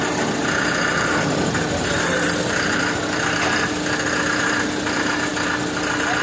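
Mobile crane's diesel engine running steadily while it hoists a heavy machine on its hook, a constant hum with a higher tone that swells and fades about once a second.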